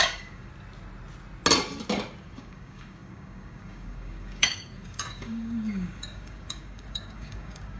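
Metal spoon and chopsticks clinking against a stainless steel pot and ceramic bowls, with three loud clanks in the first couple of seconds as the pot's lid goes on, then lighter clicks and ticks.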